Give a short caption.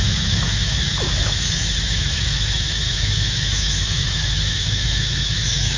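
Steady high drone of insects.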